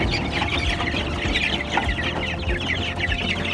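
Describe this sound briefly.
A flock of chicks peeping without pause, many high cheeps overlapping, while being fed.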